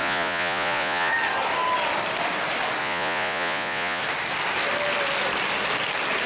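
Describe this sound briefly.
Audience applauding at a steady level.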